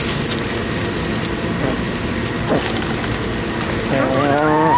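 Hens foraging in straw: a few faint scattered pecks and scratches, then near the end one drawn-out, wavering hen call lasting about a second.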